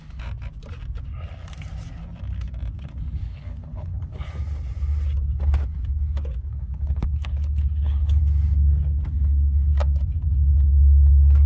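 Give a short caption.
Hands working a foam-sleeved rubber hose loose from among engine-bay lines and spring clamps: scraping, rustling and small clicks of rubber and foam against metal lines.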